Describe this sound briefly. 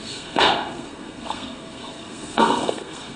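Sharp clattering knocks of kitchen cookware and utensils: one small knock.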